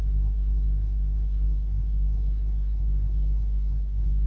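Steady electrical mains hum picked up by the recording, a low drone with a stack of evenly spaced higher overtones and nothing else.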